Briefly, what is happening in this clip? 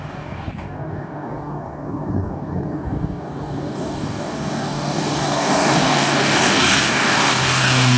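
Cessna 208B Grand Caravan EX turboprop landing.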